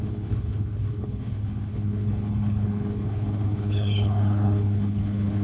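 A steady low drone runs throughout. A bird call, a short run of quick descending chirps, comes about three and a half seconds in.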